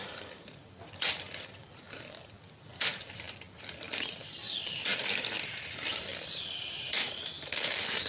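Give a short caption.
Plastic toy bicycle being handled on a hard floor.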